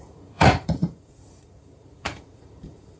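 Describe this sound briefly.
Marble rolling pin knocking against the counter as dough is rolled out and turned.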